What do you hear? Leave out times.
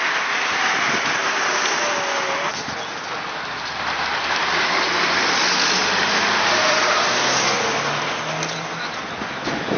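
Road traffic noise from cars passing on a busy highway interchange: a steady hiss of tyres and engines.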